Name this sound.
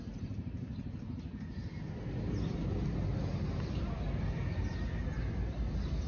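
ambience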